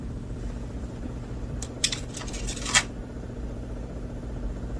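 Mostly near silence, with faint rustling and a few light clicks of items being handled about two to three seconds in, and again near the end.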